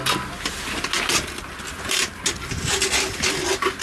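Steel trowel scraping and knocking against a bucket as mortar is scooped into it: a series of irregular sharp scrapes and clicks.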